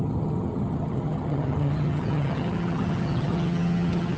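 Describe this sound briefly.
G-scale model freight train running on outdoor garden track: a steady low motor and gear hum with wheels rumbling on the rails.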